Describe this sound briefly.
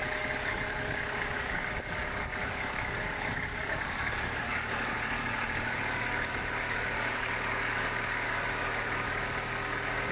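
Small tractor's engine running steadily while it pulls on a climbing rope used as a tow line.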